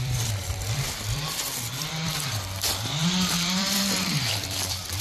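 An engine running at a distance, its pitch holding steady and then rising and falling several times as it is revved up and down. Footsteps crunch through dry grass and leaves.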